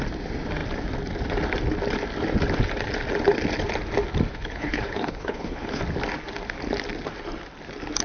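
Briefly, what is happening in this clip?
Continuous rumble and crunch of tyres rolling over a rough track, mixed with wind buffeting the microphone, with scattered small clicks and rattles.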